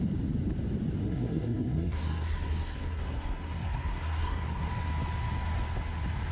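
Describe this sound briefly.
Steady cabin noise of a military rotorcraft in flight with its door open: a heavy rumble of engines and rotors with a steady high whine.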